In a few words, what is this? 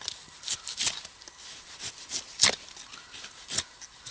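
knife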